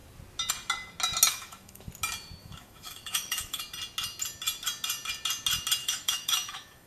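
Small steel rigging hardware, a quick link and a lifting hook, clinking together in the hands as the hook is attached. Light metallic clinks start about half a second in and turn into a quick run of clinks and rattles that stops near the end.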